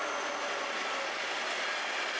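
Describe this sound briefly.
Diesel freight locomotive approaching and passing close by.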